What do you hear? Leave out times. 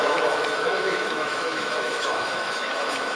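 Indistinct chatter of people echoing in a large hall, over the running noise of an H0 model train, with a thin steady whine throughout.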